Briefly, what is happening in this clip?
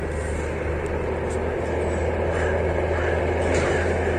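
Steady low background rumble of outdoor ambience, slowly growing a little louder, with a few faint ticks.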